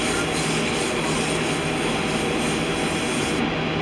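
Airbrush spraying paint in a steady hiss that cuts off about three and a half seconds in as the trigger is released, with a steady low hum under it.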